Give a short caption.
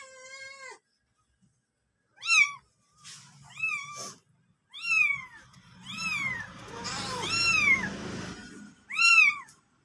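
A very young kitten mewing over and over.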